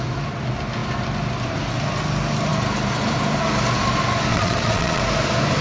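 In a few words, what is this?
go-kart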